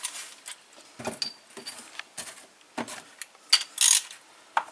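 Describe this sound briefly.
Irregular metallic clicks, clinks and knocks of hand tools and steel engine parts being handled while prying stubborn gearbox parts out of a disassembled 125cc motorcycle engine's aluminium crankcase, with a few longer scraping sounds.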